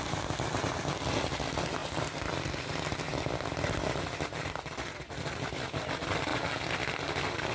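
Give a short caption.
Large bonfire of stacked wooden pallets burning, with dense, steady crackling of the flames.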